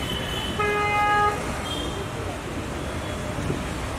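A vehicle horn honks about a second in, one steady pitch held for under a second, over the steady noise of street traffic.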